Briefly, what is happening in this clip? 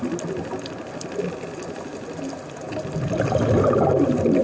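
Scuba diver breathing through a regulator underwater.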